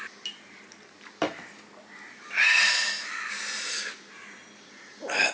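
A man drinking water from a steel tumbler. The tumbler is set down with a short clink about a second in, then comes a loud breathy vocal sound after the drink, with a shorter one near the end.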